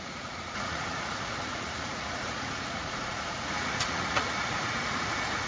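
Camping gas burner running under a pan of simmering spicy chicken stew: a steady rushing noise, with two sharp clicks about three and a half seconds in.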